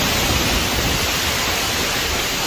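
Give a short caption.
Hurricane-force wind with torrential rain: a steady, dense rush of noise that does not let up.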